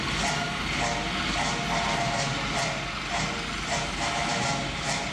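Steady drone of a propeller plane's engine, with scattered clicks and knocks over it.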